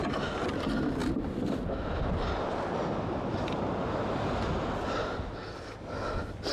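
Wind rumbling on a body-worn camera's microphone. Short knocks and rustles of clothing and gear come in a cluster in the first two seconds and once more near the end.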